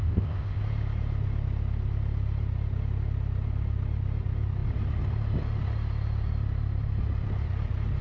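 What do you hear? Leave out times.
Motorcycle engine running steadily while riding slowly through town.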